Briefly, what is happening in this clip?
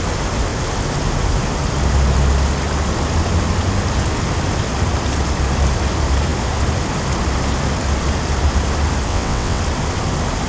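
Steady outdoor background noise.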